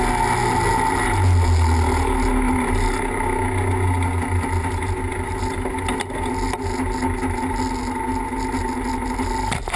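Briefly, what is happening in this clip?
Off-road vehicle engine running under load in sand, its pitch rising and falling as the throttle is worked.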